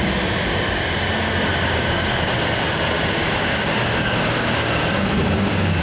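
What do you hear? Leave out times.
Subaru Forester 2.5 XT's turbocharged 2.5-litre flat-four (EJ255), its rear muffler removed, running on a chassis dynamometer: a loud, steady roar of engine, exhaust and spinning dyno rollers.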